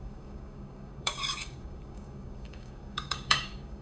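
A small metal spoon scraping and clinking against a stainless steel frying pan and a ceramic plate as sautéed mushrooms are spooned out: one scrape about a second in, then a quick run of sharp clinks near the end.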